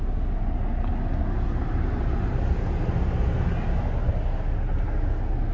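Steady low background rumble in a car's cabin, even throughout, with no distinct events.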